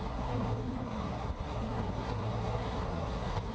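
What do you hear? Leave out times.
Volvo FMX 460's 13-litre straight-six diesel heard through a broken, straight-through exhaust as the truck drives: a loud, continuous drone whose pitch shifts now and then with engine speed.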